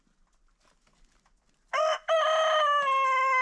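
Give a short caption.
Roosters crowing in turn.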